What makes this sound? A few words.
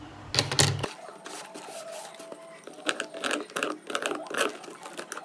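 parcel wrapping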